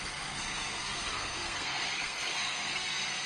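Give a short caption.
Sawmill band saw running steadily as boards of red meranti are fed through the blade.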